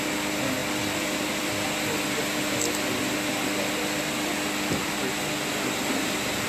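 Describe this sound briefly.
Steady background hum and hiss.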